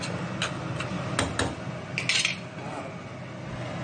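A metal spoon knocking and scraping against a cooking pan while minced chicken is stirred, about one sharp clink every half second, with a longer scrape a little past two seconds in. A steady low hum runs underneath.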